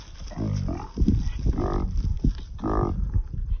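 Two drawn-out, pitched calls about a second apart, over a constant low rumble of wind on the microphone.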